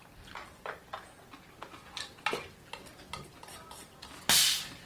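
Light clinks and clatter of a spoon and chopsticks against bowls and shells while eating, then, about four and a half seconds in, a short loud hiss of gas escaping as the cap of a large plastic bottle of fizzy soda is twisted open.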